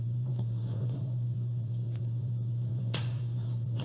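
A steady low hum with a few faint clicks.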